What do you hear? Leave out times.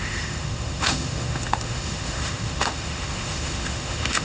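A hand smearing thick, wet masala paste over tongue sole fillets on a banana leaf: a few short sharp wet clicks.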